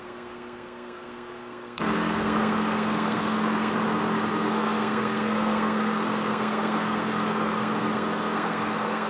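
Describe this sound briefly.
Steady workshop background hum with a few fixed tones and no distinct events.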